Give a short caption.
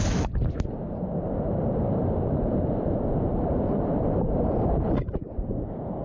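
Whitewater rapids rushing and churning around a kayak, close up and loud, with wind and water buffeting the action-camera microphone.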